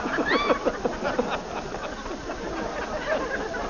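Scattered laughter and murmuring from a studio audience, with a few quick rising laughs about half a second in.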